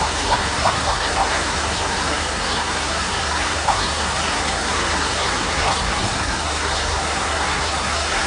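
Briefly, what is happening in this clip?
Steady outdoor background noise with a low rumble, and faint short chirps scattered through it.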